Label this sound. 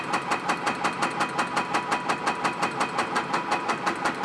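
hydraulic hammer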